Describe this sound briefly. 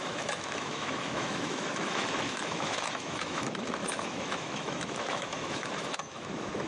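Dog sled gliding over snow: a steady hiss of the runners with scattered sharp clicks and knocks from the sled.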